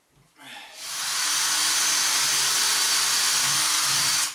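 Cordless drill with a 6 mm bit drilling a hole up into the ceiling: the motor spins up a little under a second in, then runs steadily under load for about three and a half seconds and stops suddenly near the end.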